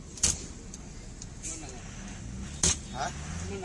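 Two sharp chops of a butcher's cleaver through pork onto a wooden tree-stump chopping block, about two and a half seconds apart.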